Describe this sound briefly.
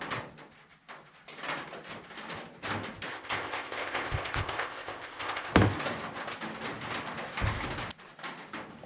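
Chainsaw housing parts, screws and hand tools clicking and knocking on a wooden workbench as the saw is taken apart. A steadier stretch of scraping and rattling comes in the latter part.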